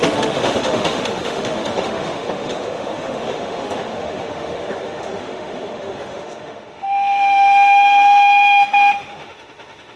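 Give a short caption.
Narrow-gauge Bagnall steam tank locomotive hauling a passenger train.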